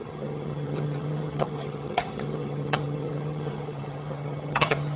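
A knife clicks lightly on a cutting board a few times, about once a second, then several quick taps near the end. A steady low hum runs underneath.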